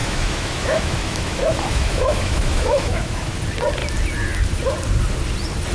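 An animal's short, rising calls, about six of them roughly a second apart, over a steady background hiss.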